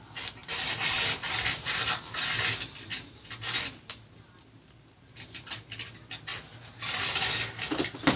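Scratchy rustling and scraping from things being handled and moved right next to the microphone, in two stretches with a quieter pause between them.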